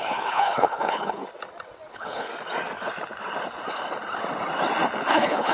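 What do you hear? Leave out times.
Whine of the DF-Models DF-4 BL RC truck's 3000KV brushless motor, revving up and falling off again and again as it is driven, with the tyres scrabbling on loose dirt and gravel.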